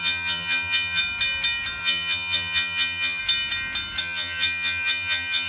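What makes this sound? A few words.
passenger train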